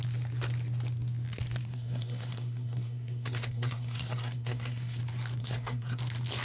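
Rustling, crinkling handling noise of fabric rubbing against the phone, with one sharp click nearly one and a half seconds in. A steady low hum runs under it and stops near the end.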